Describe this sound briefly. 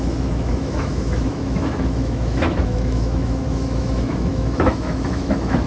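JCB tracked excavator's diesel engine and hydraulics running steadily under load, a constant drone with a held tone.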